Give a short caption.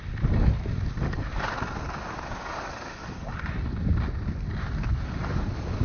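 Wind buffeting a GoPro Hero 6's microphone during a downhill ski run, over the steady hiss and scrape of skis sliding across packed, tracked snow.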